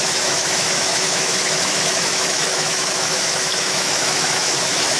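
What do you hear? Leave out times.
Steady rushing and bubbling of koi pond water churned by aeration, with a faint steady hum underneath.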